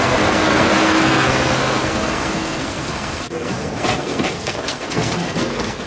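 A John Deere backhoe's diesel engine runs steadily for about four seconds. Then comes a run of cracking and clattering as an excavator tears into a wooden building and debris falls.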